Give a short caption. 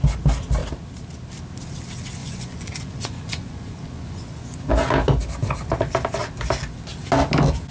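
Bench-work handling sounds: wooden blocks knocked and slid on a wooden workbench, and an Irwin one-handed bar clamp clicking as it is squeezed tight on the glued blocks. Scattered sharp clicks and knocks, some in quick clusters.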